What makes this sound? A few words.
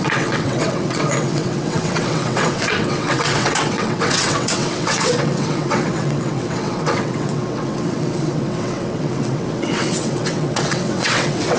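ratchet wrench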